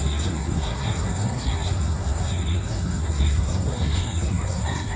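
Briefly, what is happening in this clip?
Evening outdoor ambience: insects droning steadily in a high pulsing buzz while birds call.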